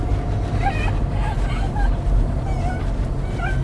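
Inside a moving car, a steady low road and engine rumble, with a West Highland terrier whining in short, faint, wavering high squeaks throughout.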